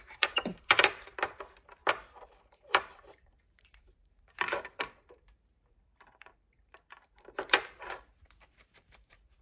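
Plastic clicks, knocks and rattles as a capuchin monkey handles a white plastic power strip and plug adapter on a wooden tabletop, in irregular bursts with quieter ticks between.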